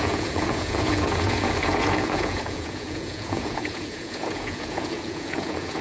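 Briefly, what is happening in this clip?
Heavy wind-driven rain with a little hail coming down hard, a dense hiss of countless drops and small impacts.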